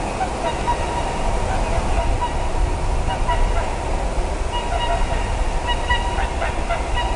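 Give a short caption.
Swans calling in flight: repeated honking calls, often overlapping, over a steady low rumble.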